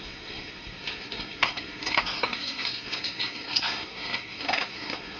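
Two dogs, a German Shepherd and an Akita–German Shepherd mix, eating dry kibble from bowls: irregular crunching and clicking of food against the bowls. It starts sparse and gets busier after about a second and a half.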